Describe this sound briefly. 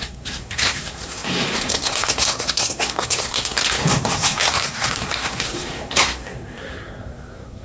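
Hands rummaging through loose plastic zip ties: a run of quick clicks, rattles and crinkling.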